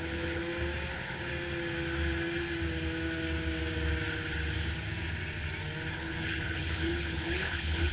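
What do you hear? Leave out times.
Polaris snowmobile engine running under way at a steady pace.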